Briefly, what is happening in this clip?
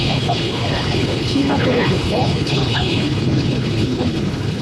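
City street traffic with a steady low hum and horns tooting, under the chatter of people nearby.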